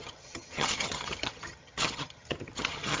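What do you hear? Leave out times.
Costume jewelry clinking and clattering as it is handled, an irregular run of small clicks and rattles.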